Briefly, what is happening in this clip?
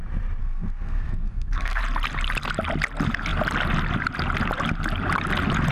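Water rushing and splashing over a GoPro Hero 3 in its waterproof housing as a subwing board is towed through a lake. The sound switches several times between a muffled underwater rush and a brighter, hissing splash and spray as the camera breaks the surface.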